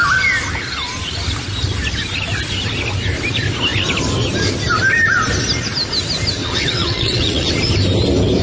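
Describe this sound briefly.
Several birds chirping and calling, with many short, repeated high chirps.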